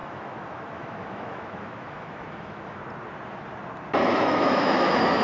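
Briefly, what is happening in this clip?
Aircraft noise from an airport perimeter.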